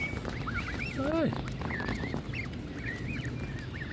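Canada goose goslings peeping, many short, wavering high calls from a flock close by. About one and a half seconds in comes one louder, lower goose call that arches and falls.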